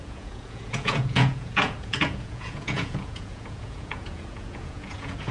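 A series of sharp plastic clicks and taps from hands working at a Dell laptop's plastic bottom case, loudest and most closely spaced around one and a half seconds in.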